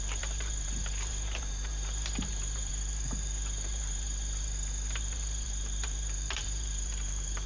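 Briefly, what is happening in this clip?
Steady high-pitched insect trilling throughout.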